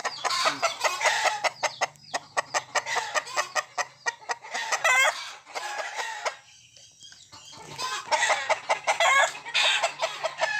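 Roosters clucking and calling, with a quieter break about six and a half seconds in.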